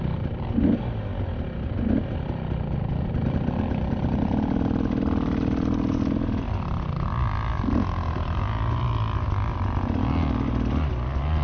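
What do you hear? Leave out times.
Dirt bike engine under way, revs rising and falling again and again, with several quick drops in pitch and short sharp blips of throttle.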